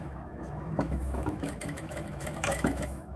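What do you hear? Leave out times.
Sewing machine running as it stitches along the edge of a kameez collar.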